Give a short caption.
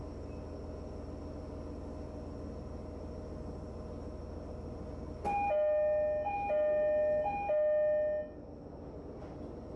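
JR Hokkaido H100 diesel-electric railcar standing with its diesel engine idling steadily.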